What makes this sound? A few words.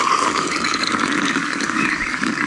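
pouring liquid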